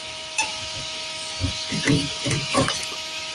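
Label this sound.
voice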